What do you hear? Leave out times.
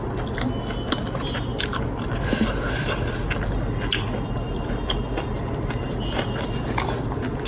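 Close-up chewing and biting of noodles eaten from a plastic spoon.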